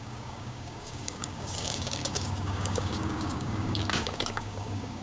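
Hands handling and turning a plastic Magic 8 Ball: scattered light clicks and rubbing of fingers on its shell, with the loudest clicks about four seconds in and a short rustle just before the end.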